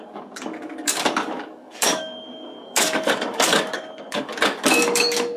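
Williams Aztec electromechanical pinball machine in play: a fast, irregular run of sharp mechanical clacks from bumpers, flippers, relays and score reels, with ringing tones sounding after several of the hits.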